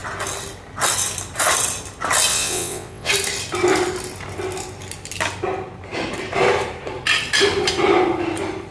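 Hard plastic toy pieces clicking and clattering against each other and a plastic base as they are handled and fitted together, in a string of irregular knocks.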